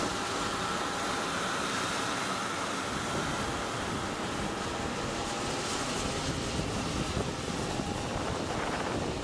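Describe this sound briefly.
Steady jet-turbine noise of aircraft on the apron: a continuous rush with a few thin, high steady whining tones over it.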